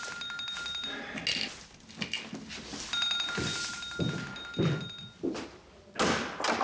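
Mobile phone ringing, its buzzing ringtone coming in rings about two seconds long, with a few dull thuds like footsteps and a door, the loudest about five and a half seconds in.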